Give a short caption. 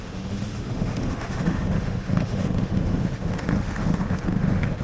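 Lectric XPeak fat-tyre electric mountain bike being ridden along a dirt trail.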